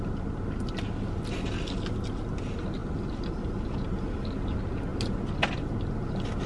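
Soft chewing and a few faint clicks from handling food, over a steady low hum inside a parked car's cabin.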